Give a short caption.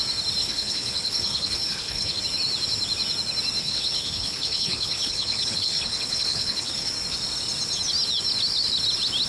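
Crickets trilling steadily in a high, unbroken chorus, with birds singing over it in short bursts of chirps.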